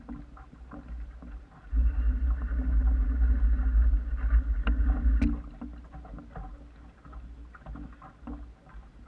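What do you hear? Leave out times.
Water splashing and lapping against the hull of a small wooden sailing dinghy under way, with gusts of wind buffeting the microphone.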